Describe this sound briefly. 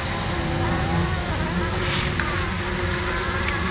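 Bumblebees buzzing in their nest: several overlapping wing hums that drift up and down in pitch.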